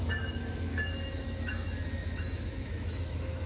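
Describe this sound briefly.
Amtrak passenger train approaching and passing, its diesel locomotive's rumble growing steadily louder.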